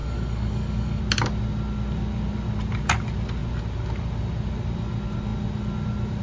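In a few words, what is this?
plastic parts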